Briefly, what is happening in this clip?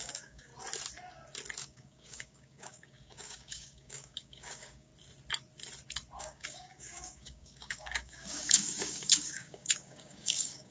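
Pringles Scorchin' BBQ potato crisp being bitten and chewed.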